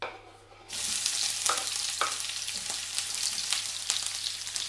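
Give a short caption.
A few faint clicks.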